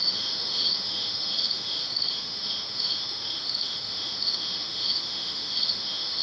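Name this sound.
cricket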